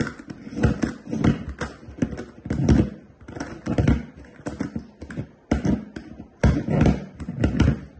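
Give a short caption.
Plastic clicking and clacking of a GAN Megaminx puzzle being turned quickly with one hand. The turns come in uneven runs of rapid taps, with short pauses between them.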